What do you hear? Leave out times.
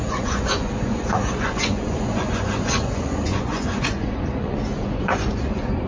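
Kitchen knife slicing a red onion on a wooden cutting board: an irregular run of cuts, the blade rasping through the onion and tapping the board.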